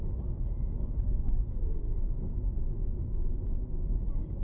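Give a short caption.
Steady road and engine noise of a car driving at speed on an open highway, heard from inside the cabin.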